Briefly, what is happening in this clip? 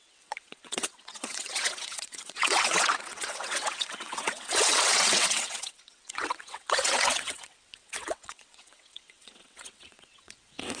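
Kayak paddle strokes in river water: the blade dipping and pulling.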